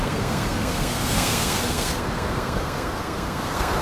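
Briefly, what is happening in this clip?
Heavy storm surf on Lake Michigan with wind.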